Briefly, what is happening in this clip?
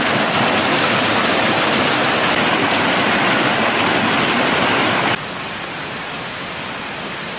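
Khun Korn Waterfall, steady rushing water falling onto a rock pool.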